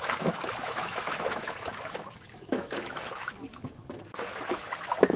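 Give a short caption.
Water splashing and sloshing in a large aluminium basin as raw chicken legs are washed by hand, in irregular splashes with brief lulls.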